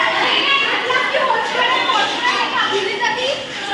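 Several voices talking and chattering at once, overlapping and unbroken.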